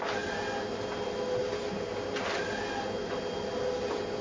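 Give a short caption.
Large-format HP roll-fed printer (drum plotter) printing: a steady motor hum.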